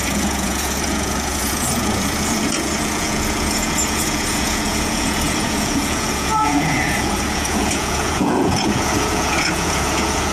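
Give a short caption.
Volvo wheeled excavator's diesel engine running steadily as it digs and loads soil. Scattered knocks and clatters from the bucket and falling earth.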